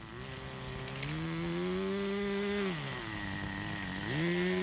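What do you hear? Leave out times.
Small two-stroke nitro engine of a 20-year-old Kyosho RC truck, revved in repeated throttle bursts. Its pitch climbs and drops back several times, including a few longer runs at high revs.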